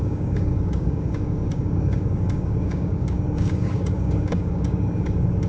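Car's turn-signal indicator ticking steadily for a right turn, over the low hum of the engine idling while the car waits at a red light.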